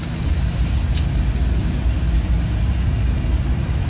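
Steady low rumble of a parked car with its engine idling, heard from inside the cabin.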